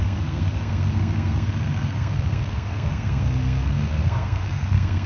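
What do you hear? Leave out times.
Steady low rumble of outdoor background noise, wavering slightly in level.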